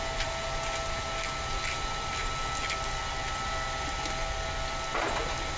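Steady hiss and faint whine of a BBQ Dragon's small electric blower fan running, forcing air into the lump charcoal under steaks that are sizzling on the grate. A few faint ticks, with a short cluster of clicks a little over four and a half seconds in.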